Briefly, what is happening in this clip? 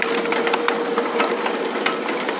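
Ride-on 7½-inch gauge backyard railroad train rolling forward slowly: a steady running noise with a faint whine that climbs slowly in pitch, and irregular sharp clicks from the wheels and couplings on the track.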